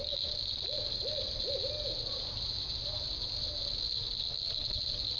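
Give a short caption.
Steady high chorus of night insects, crickets among them.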